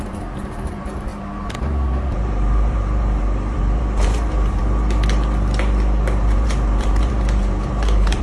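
Pleated paper hand fan waved close to a phone's microphone: from about two seconds in, the air it pushes buffets the mic as a loud low rumble, and the paper pleats flap and click about twice a second.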